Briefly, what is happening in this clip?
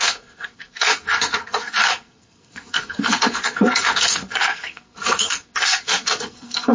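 Small hard cosmetic containers clattering and rattling in irregular bursts as someone rummages through makeup, searching for a missing eyeliner.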